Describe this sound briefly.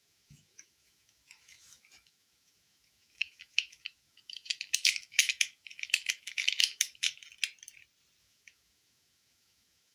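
Small hard-plastic doll figures and a clip-on plastic dress being handled and snapped together: bursts of light clicking and rattling, with a couple of single knocks.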